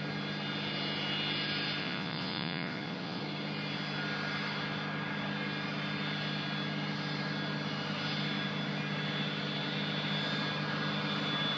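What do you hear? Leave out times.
Boeing 727's three Pratt & Whitney JT8D turbofans whining and roaring as the jet taxis, growing louder as it approaches.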